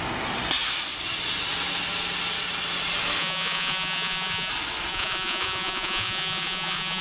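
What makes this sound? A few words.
plasma cutter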